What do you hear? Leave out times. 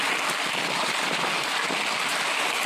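Mountain bikes rolling along a dirt and gravel trail: a steady crackle of tyres on loose ground, with many small rattling clicks from the bike.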